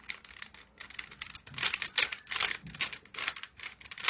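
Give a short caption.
Stickerless plastic 3x3 Rubik's cube being turned by hand: irregular clicking and clattering of the layers, in quick runs of turns with short pauses between.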